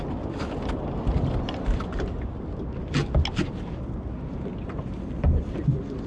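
Steady low rumble of wind and water around a small open fishing boat, with a few sharp knocks about three seconds in and twice more after about five and a half seconds.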